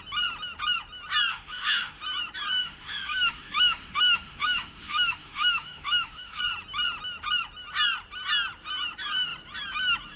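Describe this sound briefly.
A flock of gulls calling.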